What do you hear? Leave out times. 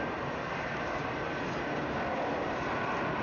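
Airbus A330-200's Rolls-Royce Trent 700 turbofans at takeoff thrust: a loud, steady jet roar through the takeoff roll up to rotation.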